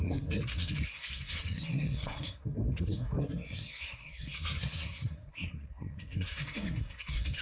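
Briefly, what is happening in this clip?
A flock of birds calling and chattering all at once, many short harsh calls overlapping without a break.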